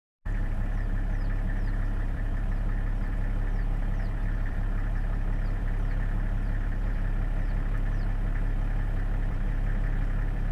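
A steady low engine hum, as of an engine idling, with faint short falling chirps high above it about once a second. It starts and stops abruptly.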